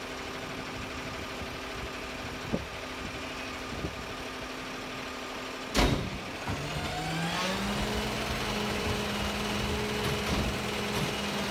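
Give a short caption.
Garbage truck's diesel engine idling.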